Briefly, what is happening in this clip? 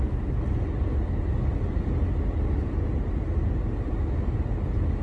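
2021 DAF CF 480 lorry's six-cylinder diesel engine and road noise while driving: a steady low drone with no change in speed or gear.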